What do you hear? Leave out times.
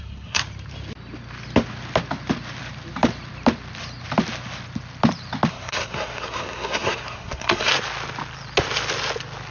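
A blade chopping at woody branches.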